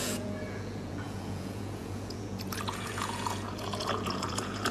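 Coffee poured from a coffee maker's carafe into a cup, splashing steadily as the cup fills from about three seconds in. A brief noise sounds right at the start, over a steady low hum.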